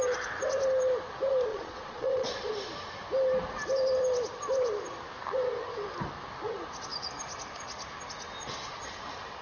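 Common wood pigeon singing: a run of soft, low cooing hoots in two phrases, stopping about six and a half seconds in. A small bird's high, thin calls come in short runs three times over it.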